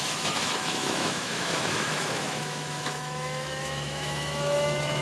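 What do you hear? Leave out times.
Forestry mulcher running hard.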